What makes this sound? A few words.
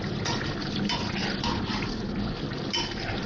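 spatula and wok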